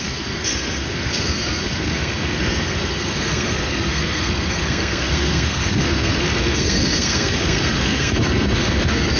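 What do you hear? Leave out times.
Freight train tank cars rolling past on a curve.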